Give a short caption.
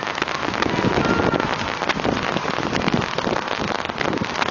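Wind buffeting the camera microphone, a steady rough crackle, with faint shouts from players and spectators in the distance.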